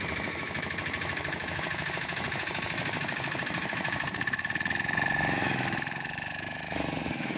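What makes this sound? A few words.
boat engine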